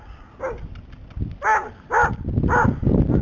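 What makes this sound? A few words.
dog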